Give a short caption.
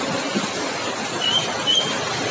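Steady rain falling on a wet road, an even hiss throughout.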